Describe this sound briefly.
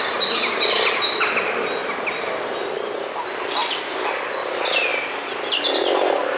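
Spring birdsong from several birds.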